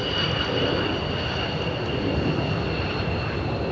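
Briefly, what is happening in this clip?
F-15J Eagle's twin F100 turbofan engines running during the landing roll: a loud, steady rumble with two high whining tones that slowly fall in pitch.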